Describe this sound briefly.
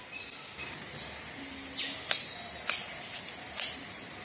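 A spoon beating eggs in a clay bowl.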